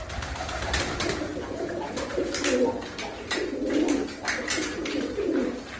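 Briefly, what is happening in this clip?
A flock of Iraqi domestic pigeons cooing, many short coos overlapping without a break, with scattered sharp taps of beaks pecking at feed on concrete.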